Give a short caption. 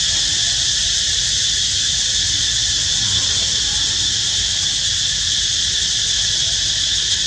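Steady chorus of insects, a high-pitched drone in several pitches that holds unchanged throughout, with a low rumble underneath.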